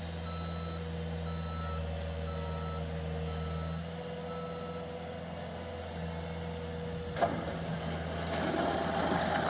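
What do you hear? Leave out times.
Bobcat S220 skid steer's diesel engine running steadily.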